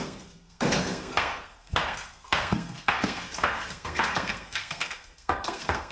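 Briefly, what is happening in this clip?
Crumbly old brickwork being taken down by hand: loose bricks pulled off a pier and dropped, a run of knocks, scrapes and clattering brick and mortar rubble.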